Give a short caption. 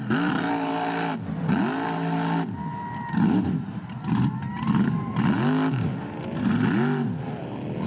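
Supercharged big-block V8 of a mega mud truck, revved hard again and again.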